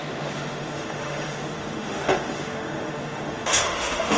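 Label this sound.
clatter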